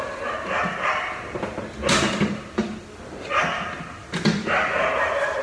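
Two sharp hard-plastic knocks, about two seconds apart, as a SW-Motech top case is handled and seated onto its rack mounting plate, with a wavering pitched sound running underneath.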